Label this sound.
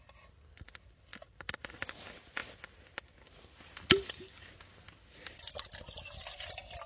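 water pouring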